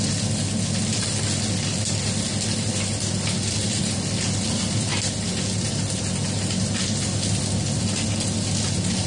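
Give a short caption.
Bitter melon rings filled with egg sizzling and crackling as they fry in a pan with a little oil, with a steady low hum underneath.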